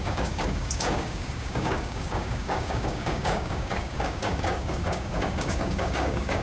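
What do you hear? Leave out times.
Steady rain falling on a garden of potted plants, with many separate drops heard striking close by.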